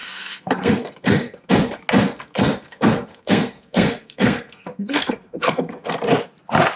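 Hammer striking a stubborn, rusted bolt on a steel fuel tank skid plate, about two to three blows a second, to drive it out. It starts with a second-long hiss of penetrating-oil aerosol spray.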